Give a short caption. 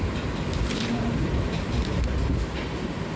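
Steady low rumbling room noise with a few faint clicks.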